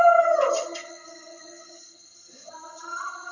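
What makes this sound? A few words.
conch shell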